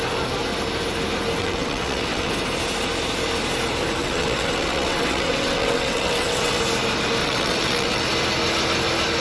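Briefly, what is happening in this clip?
Truck-mounted water well drilling rig running steadily under test: a constant heavy engine drone with a steady whine over it.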